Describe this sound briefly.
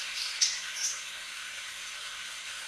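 Rapid high chirps, as of small birds calling, over a steady background hiss.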